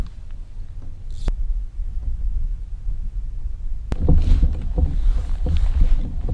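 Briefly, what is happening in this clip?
Fishing boat on the water.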